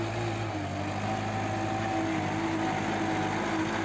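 Kubota L5018 tractor's diesel engine running steadily under load as it pulls a disc plough through the soil.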